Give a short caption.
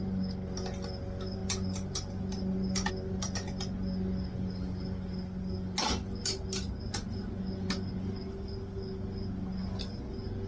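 Scattered small clicks and taps of hands handling the wiring, terminals and metal parts of a winch control box.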